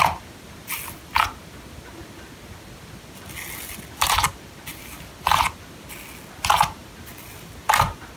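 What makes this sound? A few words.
slime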